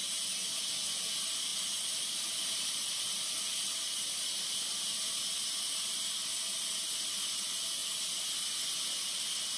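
Horizontal band sawmill running steadily, making a constant loud hiss over a mechanical hum.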